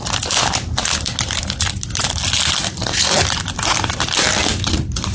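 Plastic wrapper of a Panini Mosaic cello pack of football cards crinkling and tearing as it is opened by hand, a dense run of irregular crackles and rustles.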